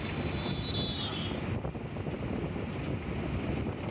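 Wind buffeting the microphone at an open window of a moving vehicle, a dense steady rumble of wind and road noise. A faint high whistle comes briefly about a second in.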